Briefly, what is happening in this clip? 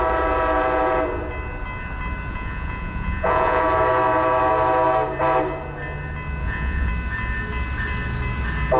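Approaching double-deck commuter train sounding its air horn in six blasts: long, short, long, long, short, long. Crossing bells ring steadily underneath.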